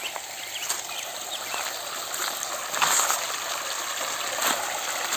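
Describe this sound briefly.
Shallow stream trickling steadily over stones and gravel, with a few crunching footsteps on the gravel bank.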